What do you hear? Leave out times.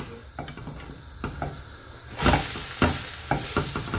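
Bread slices frying in a nonstick pan with a light sizzle, while a metal spatula scrapes and knocks against the pan as it turns and presses them.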